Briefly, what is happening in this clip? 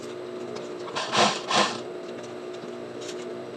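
JUKI industrial sewing machine's motor humming steadily while the machine is not stitching.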